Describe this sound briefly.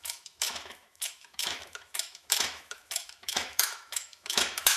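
Hydraulic bottle jack of a homemade hard-drive press being pumped by hand. It makes a long run of quick metallic clicks and ticks from the pump handle and press.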